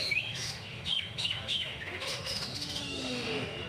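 Greater green leafbird (cucak ijo) singing a fast, varied run of chirps and warbles, busiest in the first second. A lower gliding note comes in about three seconds in.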